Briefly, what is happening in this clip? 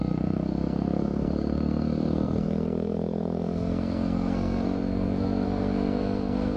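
2010 Yamaha WR250R's single-cylinder engine running under way.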